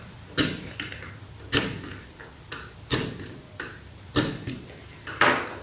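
A paper-piercing awl punching stitching holes through cardstock, one hole at a time through the holes of a We R Memory Keepers stitching template. Each puncture gives a faint, sharp click, about one to two a second, unevenly spaced.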